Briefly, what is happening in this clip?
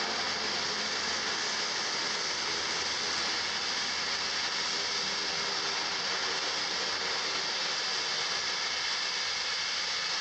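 Twin Garrett TPE331 turboprop engines of a Sita Air Dornier 228 running as the plane taxis: a loud, steady propeller drone with a high turbine whine held over it.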